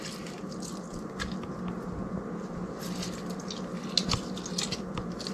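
Lime wedges squeezed by hand over a wooden mortar: faint wet squishing and dripping with small clicks, and one light knock a little past halfway.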